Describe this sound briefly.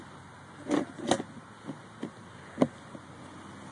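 Irregular rustles and sharp knocks close to the microphone, about a dozen of them.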